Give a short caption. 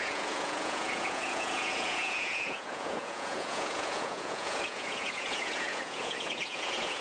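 Go-kart engine running on a track, its pitch rising and falling several times over a loud, steady rush of noise.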